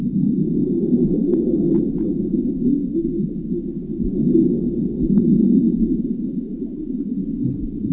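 Muffled, steady low rumble of underwater ambience picked up by a submerged camera, with a few faint clicks a couple of seconds in and again past the middle.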